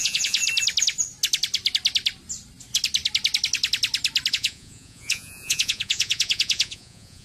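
Bar-winged prinia (ciblek) singing in bouts of rapid, high, sharp notes, about ten a second. Each bout lasts a second or two, and some open with a short whistle. There are brief pauses between the bouts.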